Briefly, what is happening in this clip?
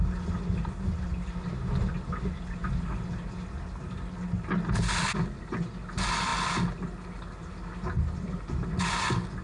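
Wet (vapour) blasting cabinet: its pump runs with a steady low hum and water churning.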